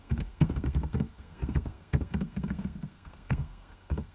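Computer keyboard being typed on. There is a quick run of key clicks in the first second or so, then more spaced keystrokes through to the end.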